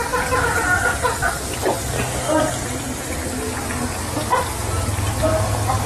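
Oil sizzling faintly as unniyappam deep-fry in the cups of an unniyappam pan, with a couple of light knocks as the fried balls are turned out.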